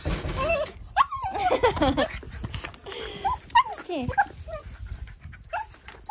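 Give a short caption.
Dogs yipping and growling as they play tug-of-war over a rope toy.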